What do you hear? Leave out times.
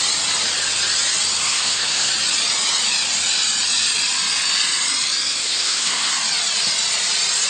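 Pressure washer jet spraying water onto a car's bodywork: a steady loud hiss whose tone shifts in slow sweeps as the spray moves.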